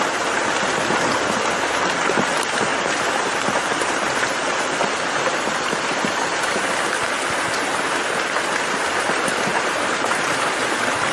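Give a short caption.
Steady rain falling on leaves, with scattered drop ticks.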